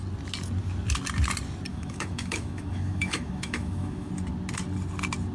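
Small hard plastic toys being handled, clicking and tapping against each other in irregular sharp clicks over a low hum.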